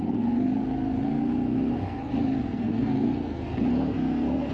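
KTM 890 Adventure R's parallel-twin engine revving in first gear under load as the bike accelerates off-road, the engine note rising and falling several times as the throttle is opened and eased.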